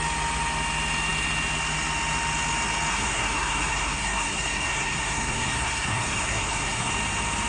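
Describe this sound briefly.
Flatbed tow truck's engine running while its winch pulls a car up the tilted bed: a steady low hum with a high, even whine on top.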